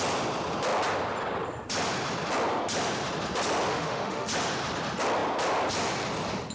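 SilencerCo Osprey 45K–suppressed FNP-45 pistol firing a string of Federal 230-grain subsonic .45 ACP rounds at an indoor range, each report ringing on into the next.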